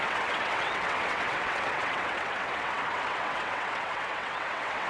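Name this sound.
crowd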